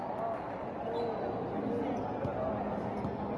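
A basketball bouncing a few times on a hardwood gym court, with people talking across the large hall.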